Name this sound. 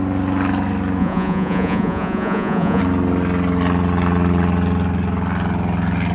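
engine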